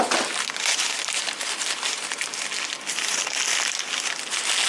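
Crumpled packing paper being handled and searched through, rustling and crinkling in irregular bursts with a few sharp crackles.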